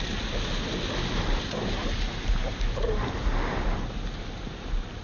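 Surf washing up a sandy beach, with wind buffeting the microphone in a steady low rumble.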